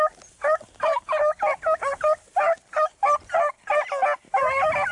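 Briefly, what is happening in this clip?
Beagles giving tongue on a rabbit's scent trail.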